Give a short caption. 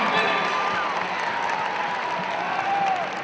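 Live basketball game sound in an arena: the ball bouncing on the court amid crowd voices.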